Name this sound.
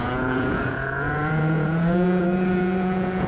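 scooter engine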